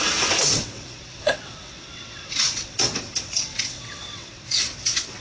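Steady hiss of dental cleaning equipment that cuts off with a loud click about half a second in as the cleaning pauses. After it come scattered small clicks and a few faint wavering squeaks.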